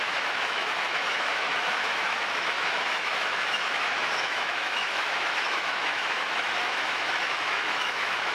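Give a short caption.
Disposable-glove production line running: the chain conveyor carrying rows of glove formers through the dipping tank makes a steady, dense mechanical rattle that does not let up.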